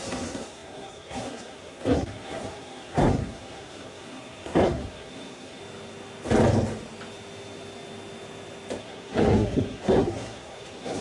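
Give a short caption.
Henry canister vacuum cleaner running with a steady motor whine while its floor tool is pushed over carpet, sucking up crumbled blue debris. About eight short, louder surges break the steady sound as pieces are pulled into the nozzle and rattle up the hose.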